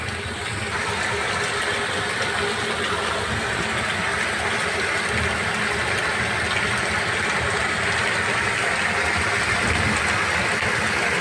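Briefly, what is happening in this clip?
Heavy rain pouring onto paved ground: a steady hiss of falling rain and splashing water.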